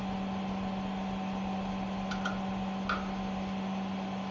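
A steady low hum with a few light metal clicks, twice a little after two seconds in and once, loudest, about three seconds in: an Allen key working the cover screws of a puncture valve.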